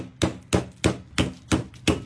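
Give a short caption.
A wooden rolling pin pounding beef steak flat through plastic wrap.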